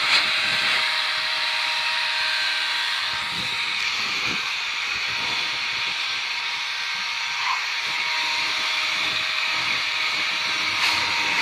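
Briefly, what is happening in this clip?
Handheld leaf blower running steadily: a motor whine over the rush of air.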